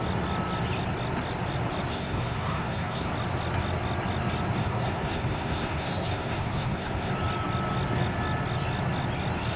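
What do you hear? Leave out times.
Steady chorus of insects, crickets or katydids, making a high, rapidly pulsing trill without a break. A few faint short whistles sound now and then beneath it.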